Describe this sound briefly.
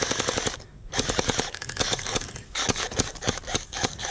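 Gel blasters firing on full auto.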